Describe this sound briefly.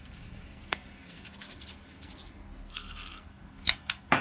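Metal tools and small parts clinking and scraping during hand work on a motorcycle engine: scattered sharp clicks.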